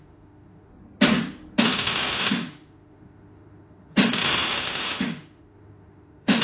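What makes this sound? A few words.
welder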